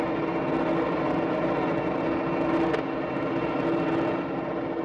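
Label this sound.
diesel engine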